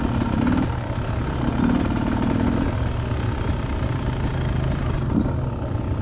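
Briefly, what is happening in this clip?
Dirt bike engine running at a steady, even speed, heard from on board the bike.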